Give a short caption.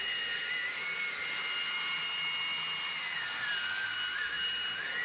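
Vax ONEPWR Blade 4 cordless stick vacuum running on boost mode with its powered brush roller on, vacuuming crumbs from carpet. It makes a steady high motor whine, with one tone that wavers up and down as the floor head is pushed back and forth.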